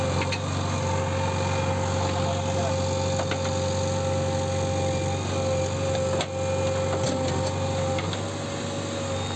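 JCB 3DX backhoe loader's four-cylinder diesel engine running steadily under load as the backhoe digs and lifts soil, with a steady high whine over the engine drone. A few light knocks.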